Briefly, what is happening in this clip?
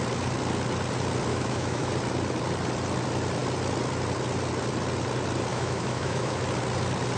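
The Rolls-Royce Merlin V-12 engines of a de Havilland Mosquito running steadily on a ground run, propellers turning, with an even low pulse under the drone.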